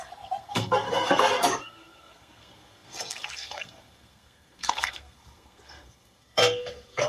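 Water poured in several splashes into a clay pot of cooked toor dal, the longest and loudest pour about half a second in.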